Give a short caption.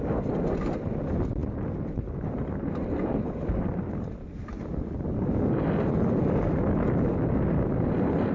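Downhill mountain bike running fast over a dirt trail covered in dry leaves: tyre roar with constant rattling knocks from the bike and wind on the microphone.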